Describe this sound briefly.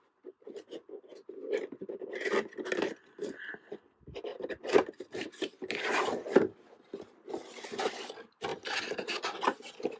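Cardboard window box being worked open by hand: irregular scraping, rubbing and rustling of the cardboard, with a few sharp clicks.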